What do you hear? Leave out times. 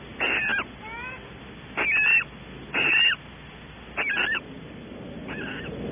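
Barn owls calling in the nest cavity.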